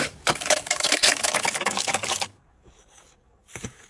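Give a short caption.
Hands squishing slime.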